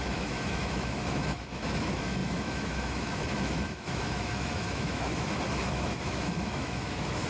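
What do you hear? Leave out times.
Train running, heard from inside the carriage: steady wheel and track noise.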